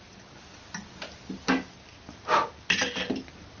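A few scattered small clicks and ticks from fly-tying tools at the vise as the tying thread is finished off, with a sharper click about three seconds in.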